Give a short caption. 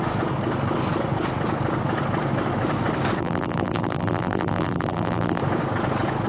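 Two British Rail Class 25 diesel locomotives' Sulzer six-cylinder engines running steadily at low power, holding an even note with no rise or fall.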